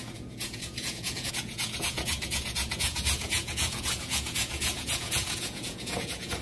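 Carrot being grated on a handheld flat metal grater: a quick, even run of rasping strokes.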